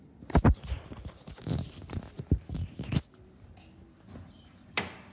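Handling noise of a phone being moved by hand: two loud knocks, then a run of scrapes and thumps as the phone rubs against a fabric hoodie, and one sharp click near the end.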